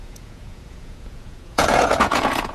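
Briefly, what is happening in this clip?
A pile of small thin metal ornament and trim pieces, brass and silver plate, clinking and scraping together as a hand rummages through them in a cardboard box. It comes in two bursts.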